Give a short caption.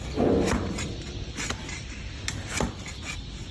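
Donkey hoof horn being pared with a broad flat farrier's paring blade: about four sharp cracks as slices of horn break away.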